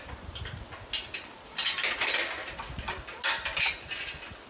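Steel round-pen panels and their connecting pin clanking and clinking as the panels are joined: a handful of sharp metal knocks, the loudest about three and a half seconds in.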